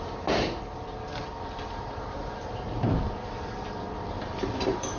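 Two loud knocks about two and a half seconds apart, the second heavier and deeper, over a steady machine hum. A few light clicks come near the end.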